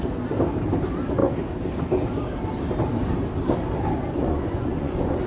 Sound effects > Other mechanisms, engines, machines
MACHEscl-Samsung Galaxy Smartphone, CU Escalator, Running, Looped Nicholas Judy TDC
An escalator running. Looped. Recorded at Macy's in Short Pump Town Center.